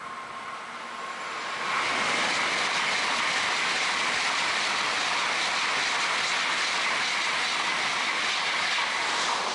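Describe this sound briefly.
N700-series Tokaido Shinkansen trains passing at about 250 km/h: a loud, even rushing noise of wheels and air.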